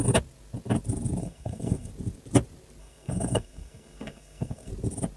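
Close-up sound of pencil lead scratching on paper in short shading strokes, coming in bursts of about half a second with brief pauses between, and a sharp tick of the pencil a little after two seconds in.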